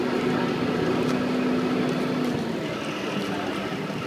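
Water bus engine running steadily, heard from aboard over the rush of water along the hull. A steady low tone in the hum fades out about two and a half seconds in, as a higher tone comes in.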